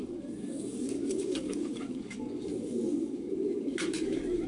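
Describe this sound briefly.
Many domestic pigeons cooing together in a loft, a steady overlapping chorus of low coos.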